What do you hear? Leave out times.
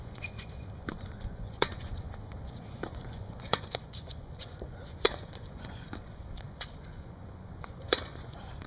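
Tennis ball being hit off racket strings and bouncing on a hard court.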